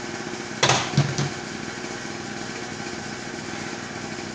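A small engine or motor running steadily, with a short, louder burst about half a second in.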